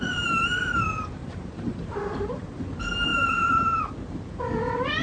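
Kitten mewing three times, each mew high-pitched and about a second long; the third rises and then falls in pitch.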